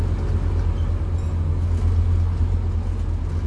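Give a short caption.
Scania-chassis Enviro 400 double-decker bus under way, heard from inside the passenger saloon: a steady low engine drone that steps in pitch and strength a few times, with a fainter whine that rises and falls.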